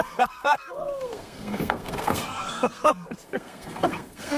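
Young men yelling and whooping in short, rising-and-falling shouts while swinging in a rope-hung aluminium canoe, with a few sharp knocks in between.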